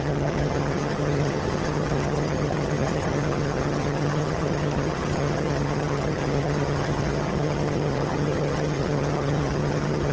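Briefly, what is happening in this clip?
Jeep driving on a gravel dirt road: steady engine drone mixed with tyre and road rumble.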